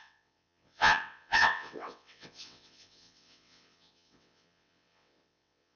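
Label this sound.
dog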